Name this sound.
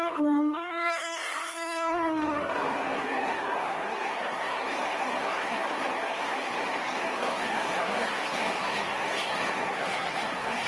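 train horn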